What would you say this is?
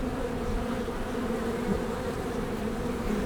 Soundscapes > Nature
Very close to the beehive... Only got one stitch :-) "sum, sum, sum" Some birds in the background.